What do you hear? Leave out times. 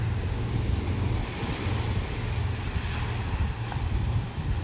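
Wind buffeting the microphone with a fluctuating low rumble, over a steady wash of sea waves.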